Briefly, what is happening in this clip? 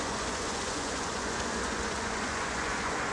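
Antonov An-124's four turbofans at takeoff power, with wind buffeting the microphone.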